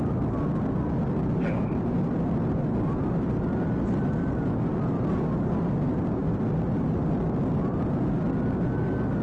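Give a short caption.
Police cruiser driving at high speed, its loud steady engine and road noise filling the cabin.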